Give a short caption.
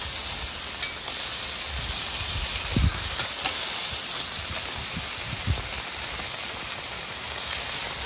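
Ground beef smash burger patties sizzling on a Blackstone steel flat-top griddle as one is pressed flat under stacked spatulas, a steady frying hiss. A few light clicks and a couple of dull low thumps come through over it.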